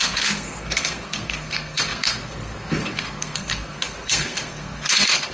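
Joilcan camera tripod's ball head and handle being worked by hand, giving off irregular small clicks and taps, with a quick run of louder clicks about five seconds in.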